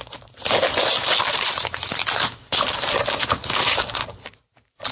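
Clear plastic sleeves and paper packets being leafed through by hand, crinkling and rustling in quick, irregular bursts. The sound drops out completely for a moment just before five seconds in.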